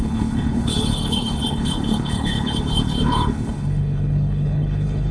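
Kawasaki Z800 inline-four engine running in slow city traffic, with a vehicle horn honking in rapid pulses for a couple of seconds from about a second in. From about four seconds in the engine settles into a steadier, stronger note.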